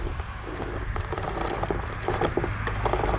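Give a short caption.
Hard plastic wheels of a toddler's ride-on toy rolling and rattling over concrete paving blocks, with clicks and knocks as they cross the joints.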